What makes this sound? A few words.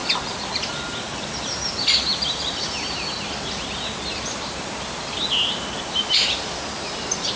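songbird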